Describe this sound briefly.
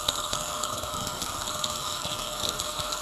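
HO scale model trains running on the layout: a steady hum with one constant tone, over which small clicks come often and unevenly.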